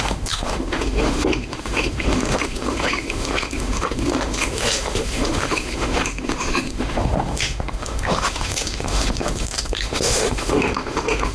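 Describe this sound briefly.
Close-miked crunching bites and chewing of crispy, sauce-glazed fried chicken, a rapid run of sharp crackles.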